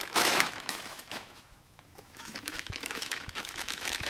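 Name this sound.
plastic bag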